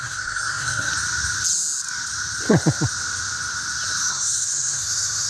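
Massed chorus of 17-year periodical cicadas: a continuous, even drone with a higher hiss above it, from millions of insects emerging at once. It is really loud, quite noisy.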